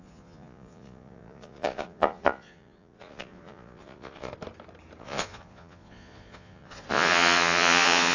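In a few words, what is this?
food processor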